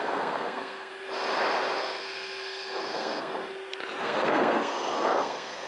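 Breathing into a fighter crew's oxygen-mask microphone over the open intercom of an F/A-18 chase jet: a run of soft hissing inhales and exhales, one about every second or so. Under it a faint steady hum stops with a click about three and a half seconds in.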